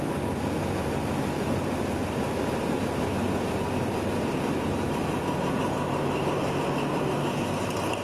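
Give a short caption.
Alsthom AD24C diesel-electric locomotive with its engine running steadily at low power, a continuous heavy rumble.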